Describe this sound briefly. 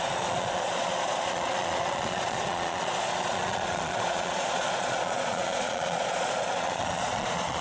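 Radio-controlled scale model helicopters flying, one a scale Agusta Koala: steady engine and rotor noise with a constant high whine, the pitch sweeping up and down as a model manoeuvres and passes.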